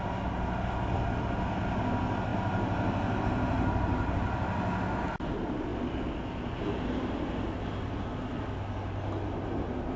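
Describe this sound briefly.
Class 67 diesel-electric locomotive's two-stroke V12 engine working steadily as it pulls away with a train of tank wagons, growing louder as it passes.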